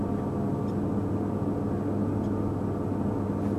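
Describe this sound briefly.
Steady mechanical hum of a running motor, holding several tones without change, with a few faint clicks.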